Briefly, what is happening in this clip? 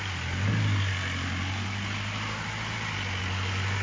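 Diesel engine of a Mahindra 4x4 pickup working through deep mud, its low pitch rising and falling repeatedly as the throttle is worked, with a few louder revs.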